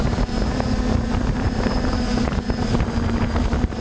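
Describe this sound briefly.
Electric motors and propellers of a Gaui 540H multirotor, heard from the camera riding on it: a steady hum whose pitch wavers up and down as the motors speed up and slow down, over heavy wind buffeting on the microphone.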